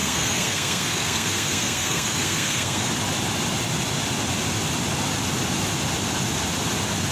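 Floodwater from an overflowing tank pouring over its surplus weir and rushing over rocks: a steady, even rush of water.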